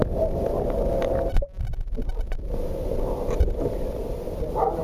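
Muffled underwater sound from a phone's microphone submerged in the water: a steady rumbling wash, broken by a few knocks, the loudest about one and a half seconds in.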